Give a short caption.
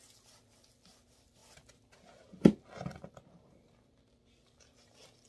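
A sponge pressed and scrubbed through thick settled Gain detergent paste, giving irregular crunchy, crackling squishes.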